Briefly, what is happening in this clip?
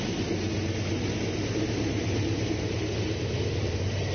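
Diesel-electric freight locomotive approaching and passing at close range.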